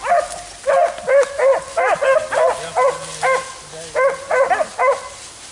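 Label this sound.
dog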